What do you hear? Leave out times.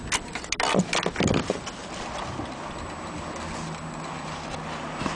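Handling noise from an old mantle clock's case and movement: irregular clicks, knocks and clatter of wood and metal parts.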